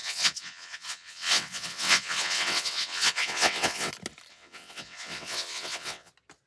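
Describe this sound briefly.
Foil wrapper of a Pokémon trading-card booster pack being torn open and crumpled.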